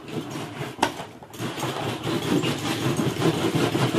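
Hand-lever groundnut shelling machine being worked: the toothed underside of the handle grinds the pods against a mesh screen, cracking the shells with a continuous crackling rasp. Two sharp knocks come in the first second before the rasping begins about one and a half seconds in.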